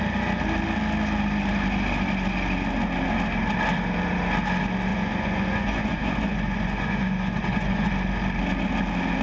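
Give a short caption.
Pro stock dirt-track race car's engine running hard at racing speed, heard onboard.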